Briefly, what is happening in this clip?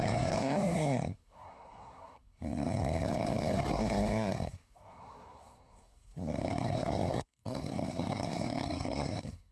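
Shiba Inu snoring in its sleep.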